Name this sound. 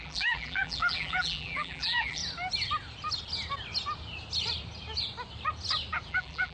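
birds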